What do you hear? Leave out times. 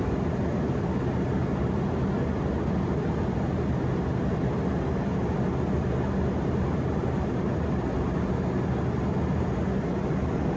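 Steady cabin noise of an Embraer ERJ145 airliner in cruise: the even low drone of its rear-mounted Rolls-Royce AE3007 turbofans blended with the rush of airflow, unchanging throughout.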